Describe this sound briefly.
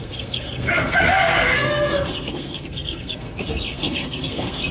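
Two-week-old KUB chicks peeping constantly, a dense high chorus of cheeps.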